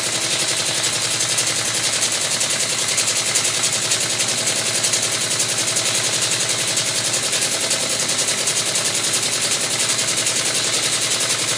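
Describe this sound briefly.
Circa-1896 model steam engine running on live steam.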